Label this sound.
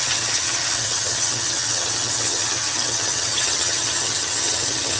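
shower head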